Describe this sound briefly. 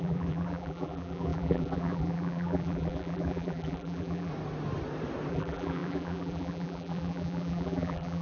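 Steady low hum of a cruise ship's machinery on an open deck, with wind noise on the microphone and indistinct voices in the background.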